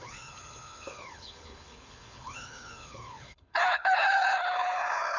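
A rooster crows once, loud and long, after a short break. Before it come two softer, drawn-out high calls that rise and fall, each about a second long, from a young bird or other small animal.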